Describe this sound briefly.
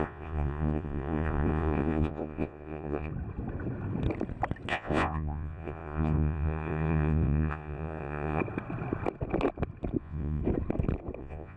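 Muffled underwater water noise picked up by a submerged camera: a steady low rumble and sloshing, with scattered clicks and bubbling.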